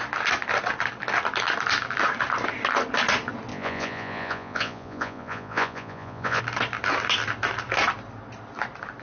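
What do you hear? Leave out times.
Stiff plastic toy packaging crinkling and crackling as it is handled and pulled apart by hand to free a figure, in irregular bursts of small clicks and snaps.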